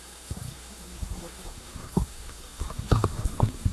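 Handheld microphone handling noise: irregular low bumps, knocks and rubbing as the mic is handled and passed over, getting louder and more frequent in the last second or so.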